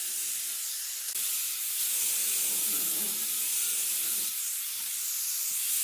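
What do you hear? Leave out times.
Small angle grinder with a hook-and-loop sanding disc running steadily as it sands a wooden strip: a constant hiss of abrasive on wood over the motor's wavering hum, swelling and dipping as the disc is pressed and moved.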